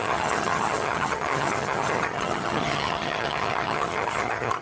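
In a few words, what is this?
ladle stirring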